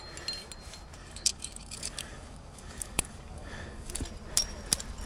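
Climbing hardware clinking and jangling: carabiners and protection racked on a climber's harness knocking together as the climber handles the rope and a carabiner at a placement. A string of sharp metallic clicks with short ringing, and one duller knock about two and a half seconds in.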